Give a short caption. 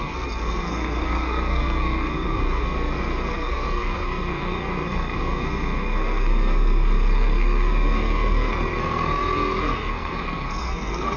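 Racing go-kart engine heard from on board.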